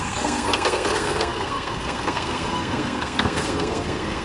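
Rocks and earth sliding out of a dump truck's raised tipper bed, a continuous rumbling clatter of stones tumbling onto a rubble pile.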